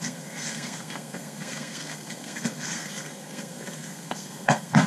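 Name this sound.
scraping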